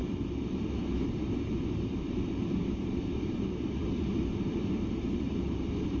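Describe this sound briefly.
Steady jet noise inside the cockpit of an A-10 Thunderbolt II in flight, from its TF34 turbofan engines and the air over the canopy.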